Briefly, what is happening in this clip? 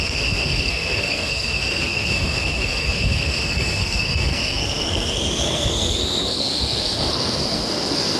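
B-1 Lancer bomber's jet engines running loud with a high whine over a steady rush of noise.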